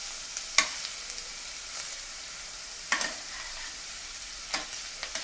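Chopped onions sizzling in hot oil in a pot, frying toward golden, while a steel spoon stirs them. The spoon scrapes and knocks against the pan about a second in, again around three seconds, and twice near the end.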